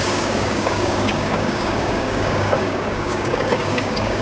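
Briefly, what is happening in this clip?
Masala frying in oil in an aluminium pressure cooker on a gas burner, with a metal spatula scraping and clinking against the pan as it is stirred.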